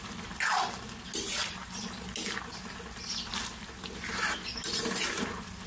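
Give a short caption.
Long-handled spoon stirring a thick pork menudo stew in a metal frying pan. It scrapes and drags through the sauce against the pan in irregular strokes, several of them louder.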